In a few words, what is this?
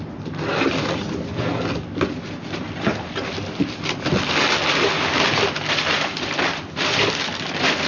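packing paper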